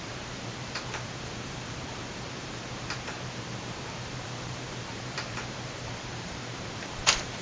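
Pairs of faint clicks about every two seconds, the sharpest near the end, over a steady hiss with a low hum.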